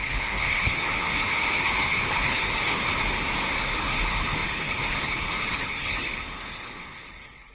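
White water and surf rushing around a kayak riding in on a broken wave: a steady wash that fades out near the end.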